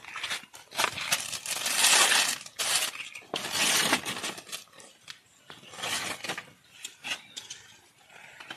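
Plastic bags and cloth rustling and crinkling as they are handled and unpacked, in irregular bursts, loudest about one and a half and three and a half seconds in.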